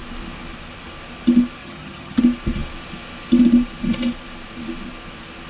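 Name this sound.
computer mouse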